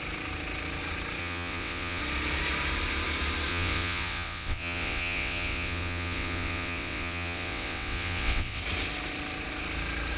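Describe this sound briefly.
Go-kart engine running at speed, heard from onboard, its pitch rising and falling with the throttle through the corners and dipping briefly a few times. A heavy low rumble runs under it.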